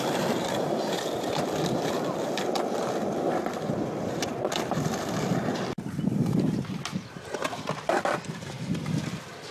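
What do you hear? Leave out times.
Skateboard wheels rolling over concrete, with several sharp clacks of the board striking the ground.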